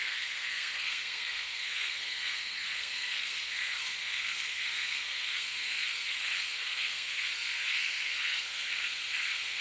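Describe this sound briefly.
Flawless Legs electric leg shaver running with a steady high whir as it is moved over the leg, shaving off hair.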